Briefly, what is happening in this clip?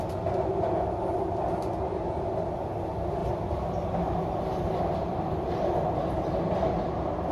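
MTR Q-Train metro car running, heard from inside the passenger cabin.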